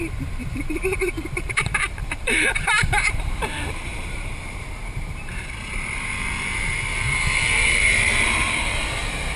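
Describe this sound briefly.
Steady wind rush and road noise on a camera riding on a moving Yamaha Vino 125 scooter, with the scooter's engine running underneath.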